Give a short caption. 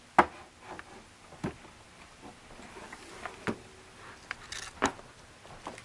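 Scattered knocks and clunks as a 1978 Hoover Convertible U4127 upright vacuum is handled and tipped over onto its side, motor off.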